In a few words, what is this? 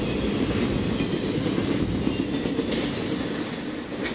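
freight train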